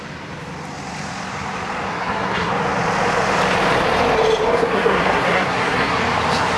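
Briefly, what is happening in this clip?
Cars passing on a road.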